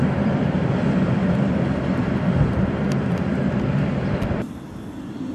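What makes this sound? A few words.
train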